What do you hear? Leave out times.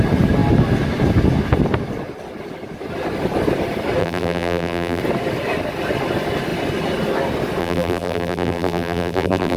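Heritage steam train running along the track, heard from aboard.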